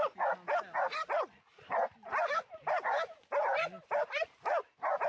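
Hog-dog puppies barking and yelping rapidly at a hog held up in the brush, about three high-pitched barks a second: the puppies are baying the hog rather than catching it.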